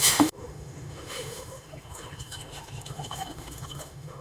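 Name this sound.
liquid pouring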